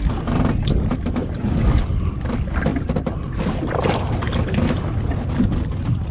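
Steady low rumble of wind and water around an open fishing boat, with a few short knocks and splashes as a hooked bluefish is hand-lined alongside the hull.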